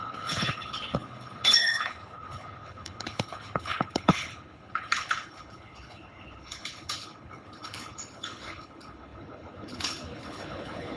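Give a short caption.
Workshop background noise: scattered clinks and knocks.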